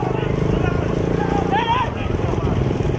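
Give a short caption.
A vehicle engine running steadily close by.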